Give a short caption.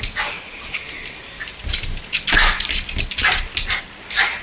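A dog making a string of short, bark-like sounds while tugging on a toy in a tug-of-war game.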